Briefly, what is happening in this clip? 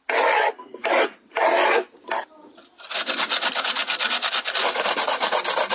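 Rasping, scraping strokes on a rough surface: a few separate scrapes.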